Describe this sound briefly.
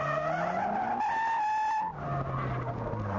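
Nissan S13 Silvia's turbocharged SR20DET four-cylinder, fitted with a TD06-20G turbo, revving up and down over and over while its tyres squeal almost without a break through a drift.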